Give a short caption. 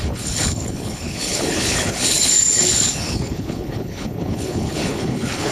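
Narrow-gauge train cars running on the track, heard from an open-sided carriage: a steady rumble and clatter of wheels on rail.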